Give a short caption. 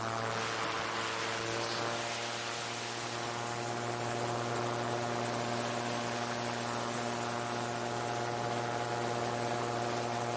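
Gyroplane's engine and pusher propeller running steadily in flight, heard from a camera mounted on the airframe, with heavy wind rush on the microphone.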